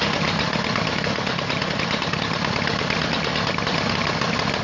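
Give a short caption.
Classic Victa two-stroke lawn mower engines running, loud through their mufflers, with a fast, even firing beat.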